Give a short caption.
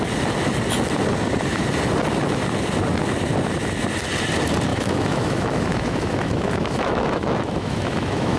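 Steady wind rushing over the microphone of a camera moving along a road, with road noise underneath.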